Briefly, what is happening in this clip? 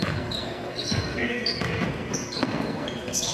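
Live basketball game in a large gym: a basketball dribbled on the hardwood floor, sneakers squeaking, and players, coaches and spectators calling out indistinctly, all with gym echo.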